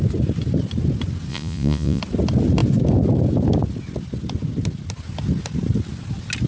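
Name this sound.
hoe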